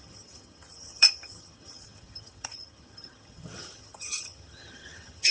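A few light clinks of kitchenware being handled near small metal saucepans, the sharpest about half a second in, with a soft rustle later on.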